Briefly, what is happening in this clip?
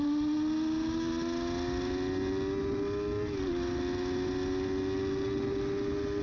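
Yamaha R6 sport bike's inline-four engine at high revs on track, heard from onboard with wind rush.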